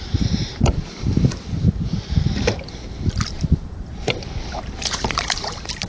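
Sea water sloshing around a kayak, with wind buffeting the camera microphone, and scattered sharp splashes and knocks as a line is hand-hauled. There is a quick cluster of splashes about five seconds in, as a fish is brought thrashing to the surface.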